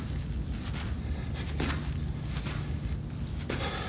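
Sneakers landing on artificial turf during side-to-side jumps: a few soft landings about two seconds apart, over a low steady hum.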